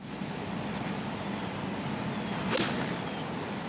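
A golf club striking the ball on a fairway approach shot: one sharp click about three seconds in, over steady outdoor background noise.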